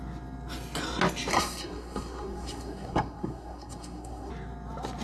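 Light clicks and taps of a spoon and handled ingredients against a blender cup: a sharp click about a second in, another just after it, and one more about three seconds in, over a faint steady hum.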